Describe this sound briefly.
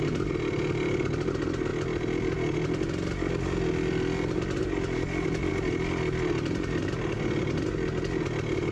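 Dirt bike engine running continuously at varying revs while the bike is ridden along a rocky woodland trail, heard from the bike itself.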